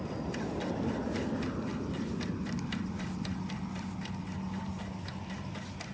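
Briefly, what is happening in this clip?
Lure retrieve on a spinning rod and reel: faint irregular ticks over a low steady rumble.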